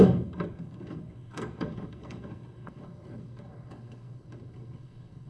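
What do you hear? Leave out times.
Scattered light clicks and knocks of a nut driver and metal furnace parts being handled as the gas manifold screws are taken out and the manifold and gas valve are lifted from the burner box.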